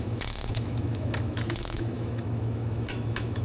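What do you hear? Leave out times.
Hand tools on engine bolts being torqued to 80 inch-pounds: about a dozen sharp metallic clicks and short ratcheting bursts at uneven intervals, the clicks of a click-type torque wrench and ratchet as each bolt is brought to spec, over a faint steady low hum.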